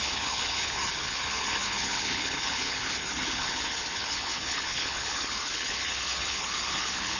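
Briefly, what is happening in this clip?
A CRT cutting machine's cutting head running against the glass of a CRT picture tube as the tube turns on its turntable: a loud, steady, high-pitched cutting noise over a low motor hum.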